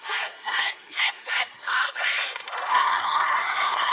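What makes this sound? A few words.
team chant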